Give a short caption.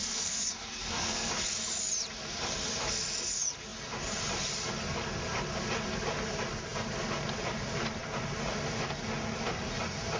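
Steam locomotive hissing steam.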